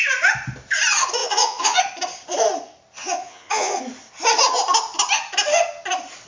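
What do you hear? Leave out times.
Baby laughing.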